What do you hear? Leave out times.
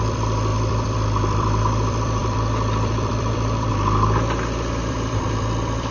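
Diesel engines of a JCB 3DX backhoe loader and a Sonalika 740 DI tractor idling steadily close by.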